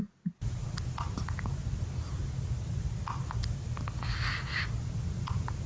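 A newborn baby's brief hiccup just after the start, with a smaller one right after. This is followed by a steady low hum of room noise, with scattered faint clicks.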